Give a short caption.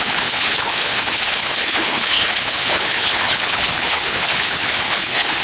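Hail and heavy rain pelting the ground, paving and plants in a thunderstorm: a dense, steady hiss with faint scattered ticks.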